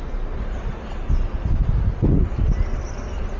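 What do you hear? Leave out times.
City street ambience: car traffic going by and gusts of wind rumbling on the microphone.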